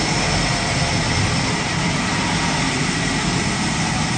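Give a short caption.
Sawmill band saw running steadily, its blade ripping a shisham log into planks, with a continuous high hiss and whine.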